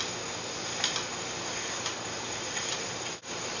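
A spinning wheel running as wool is drafted into yarn: a steady soft hiss with a few faint clicks about a second apart.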